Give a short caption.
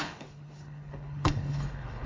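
Pneumatic wrench run in short bursts on the strut-mount nuts.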